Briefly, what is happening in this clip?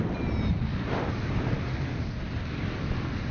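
Airflow buffeting the microphone of a camera carried on a paraglider in flight: a loud, gusting wind rush.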